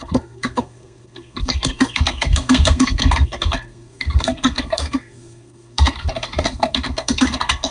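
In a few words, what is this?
computer keyboard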